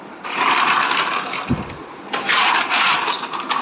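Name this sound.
toy truck scraping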